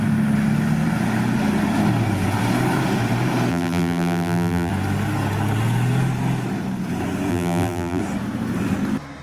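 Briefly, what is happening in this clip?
Off-road 4x4 engines working hard through deep mud ruts, the engine note rising and falling as they rev.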